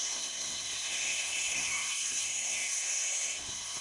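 Angle grinder with a cutting disc cutting through a steel pipe: a steady high-pitched whine with a hiss of grinding, easing slightly just before the end.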